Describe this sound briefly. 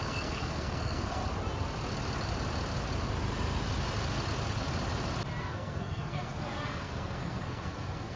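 Street traffic close up: the low, steady run of large buses' diesel engines idling, with motorcycles passing close by and voices in the background.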